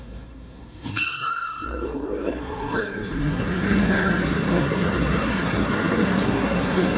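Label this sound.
car wash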